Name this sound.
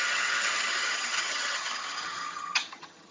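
electric motor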